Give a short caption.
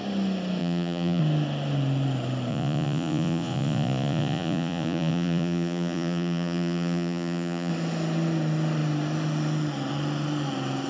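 International 1066 super farm pulling tractor's diesel engine running flat out under the load of the pulling sled.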